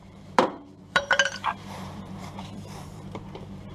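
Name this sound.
MIG welder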